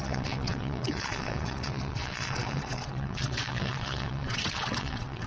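Water being bailed out of a small dinghy with a plastic scoop: a series of splashes and sloshes, about one a second, as scoopfuls are thrown over the side.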